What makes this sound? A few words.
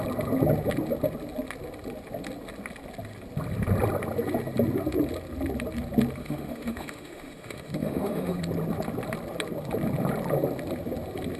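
scuba bubbles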